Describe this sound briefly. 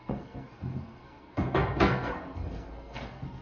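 Jeld-Wen prehung solid-core interior door and its jamb bumping and knocking against the rough opening as it is shifted into place.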